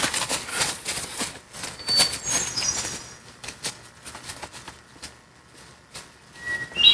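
Footsteps crunching and rustling through dry fallen leaves on a forest trail, heaviest in the first few seconds. A bird gives a few short high chirps about two seconds in and a louder cluster of chirps near the end.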